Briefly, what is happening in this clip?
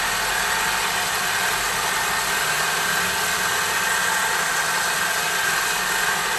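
Wood lathe running steadily, spinning a long wooden spindle, with a steady hiss of a hand-held pad rubbing along the turning wood.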